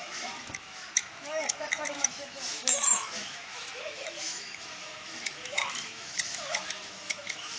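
Sharp metallic clicks and clinks from a brass padlock and its small brass key being handled, with the key set down on a concrete floor. The loudest is a ringing clink about two and a half seconds in, and a quick run of clicks comes near the end.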